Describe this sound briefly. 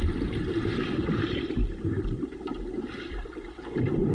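Underwater sound of bodies plunging into the water overhead.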